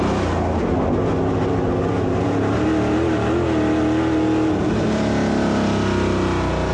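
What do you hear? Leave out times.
Dirt late model race car engine running hard on the track.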